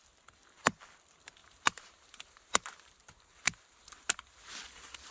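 Hatchet chopping into a fallen log's bark: six sharp strikes about a second apart, the last one lighter, followed by a short rustle.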